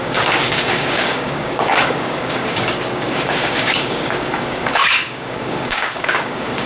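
A yellow padded paper mailing envelope being handled and crinkled: a series of short, sharp rustles, the loudest about four and a half seconds in.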